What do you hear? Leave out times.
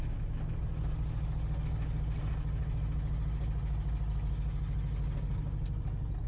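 The 5.8-litre V8 of a 1989 Ford F250 running loud with no exhaust system, heard from inside the cab while the truck drives.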